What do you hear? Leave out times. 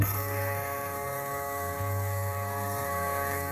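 TIG welding arc on an aluminium intercooler, buzzing steadily with the harsh hum of AC welding current.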